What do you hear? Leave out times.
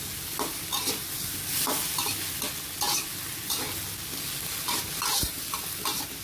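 Metal spatula scraping and tapping against a metal wok while egg, shrimp and angled gourd sizzle in hot oil.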